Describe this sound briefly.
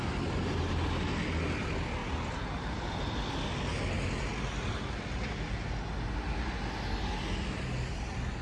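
Street traffic.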